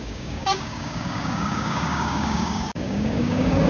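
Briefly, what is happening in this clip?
Lorries driving off with diesel engines running and loud multi-tone air horns.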